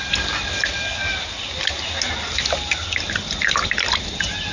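Hands squeezing grated coconut in water in an aluminium pan to make coconut milk: faint, scattered wet squelches and clicks as the milk drips back into the pan.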